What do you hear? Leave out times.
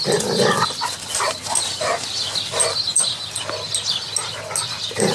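Dogs playing together.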